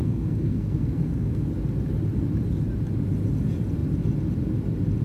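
Steady low rumble inside the cabin of a Boeing 737-800 airliner on approach to landing, flaps extended: the CFM56-7B turbofan engines and the airflow heard from a window seat over the wing.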